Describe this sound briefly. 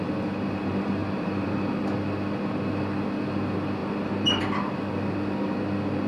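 Cinema film projector running with a steady hum and an even low pulse, as the show is started.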